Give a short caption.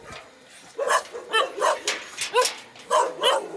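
A pack of dogs barking and yipping: many short, sharp barks from several dogs in quick, uneven succession, with a couple of longer drawn-out notes.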